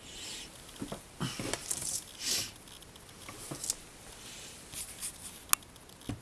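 Handling noise of 1/35-scale plastic model tank tracks being turned over and laid down on paper: soft rustles and scattered light clicks, one sharper click about five seconds in. The sound cuts off abruptly just before the end.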